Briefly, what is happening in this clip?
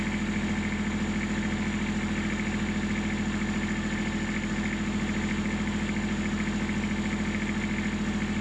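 Tractor engine running steadily at a constant speed.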